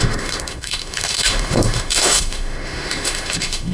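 Foil wrapper of a baseball card pack being torn open and crinkled, a few short rips about a second to two and a half seconds in, then faint rustling.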